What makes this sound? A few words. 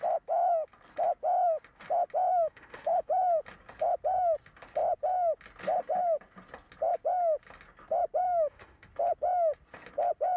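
dove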